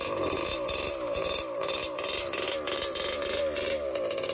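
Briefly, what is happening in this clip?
Water-cooled Minarelli AM6 two-stroke motorized-bike engine with iron-sleeved cylinder and case reed intake, running untuned at a fast idle, its speed rising and falling.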